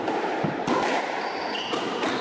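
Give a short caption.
Squash being played on a wooden court: repeated sharp knocks of the ball off rackets and walls, with short high squeaks of shoes on the floor.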